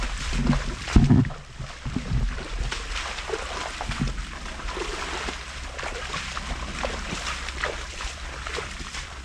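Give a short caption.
Footsteps sloshing through shallow swamp water and mud, with brush rustling against clothing and gear and a low rumble on the microphone.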